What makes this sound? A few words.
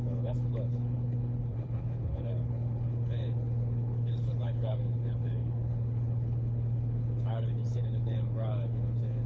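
car engine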